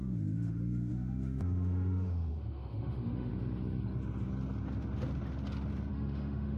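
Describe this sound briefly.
Car engine and road noise heard from inside the moving vehicle.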